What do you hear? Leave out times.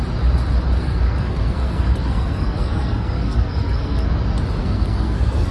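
Steady outdoor city ambience, mostly a low rumble of distant traffic.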